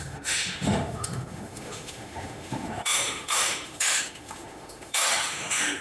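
A few sharp knocks and clinks, irregularly spaced: one about a second in, three close together past the middle and one more near the end.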